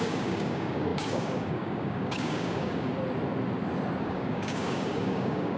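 Honor guards' drill: sharp strikes of boot heels and bayonet-fixed rifles on a stone floor, ringing out in a large hall, four strikes a second or more apart.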